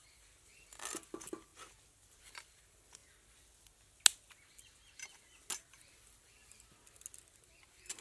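A catfish being cut and scraped against the curved blade of a bonti: a short stretch of scraping about half a second in, then a few scattered sharp ticks, the loudest about three and a half seconds in.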